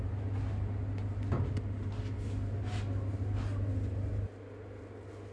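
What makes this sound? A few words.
ventilation fan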